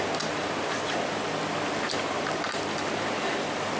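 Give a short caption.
A handful of faint, short clicks and ticks from a small screwdriver turning screws into the metal casing of a 2.5-inch solid state drive, over a steady low hiss.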